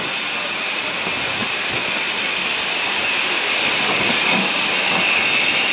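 BR Standard Class 4MT 2-6-4T tank locomotive hissing steam steadily as it draws slowly past. The hiss grows gradually louder as the engine comes alongside.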